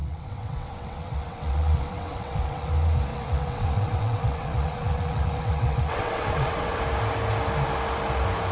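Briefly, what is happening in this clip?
Outdoor car-show ambience: irregular low rumbling gusts on the microphone, a steady hum, and indistinct voices. The background shifts abruptly several times.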